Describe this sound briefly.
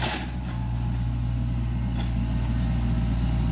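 SANY mini excavator's diesel engine running steadily while it works, growing somewhat louder at times.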